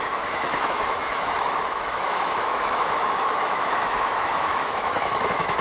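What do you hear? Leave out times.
A passenger train passing at speed.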